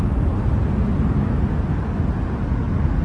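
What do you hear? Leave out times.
Steady city street traffic noise: cars running past on the road with a constant low rumble.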